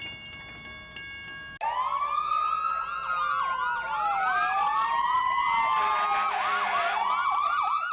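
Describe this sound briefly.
Railway level-crossing warning bell ringing steadily.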